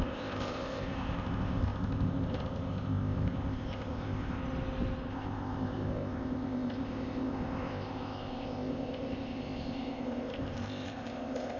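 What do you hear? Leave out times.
A steady engine drone at an even pitch.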